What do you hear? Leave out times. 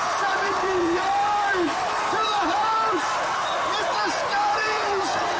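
Football crowd cheering and yelling for a touchdown run, many voices shouting at once.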